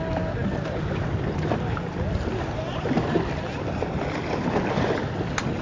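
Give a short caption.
Wind and water noise with a low steady hum on a boat at sea.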